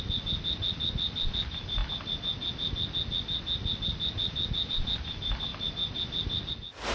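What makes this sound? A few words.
cricket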